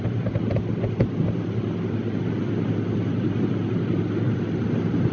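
A John Deere 9660 STS combine harvesting corn, its six-cylinder diesel and threshing machinery running under load, with a John Deere tractor and grain cart running alongside: a steady, even engine drone. A few faint clicks come about a second in.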